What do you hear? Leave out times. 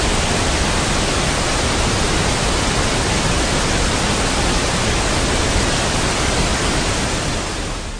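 A steady, rushing hiss like static.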